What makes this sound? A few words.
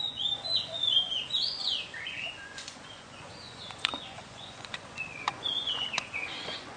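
bird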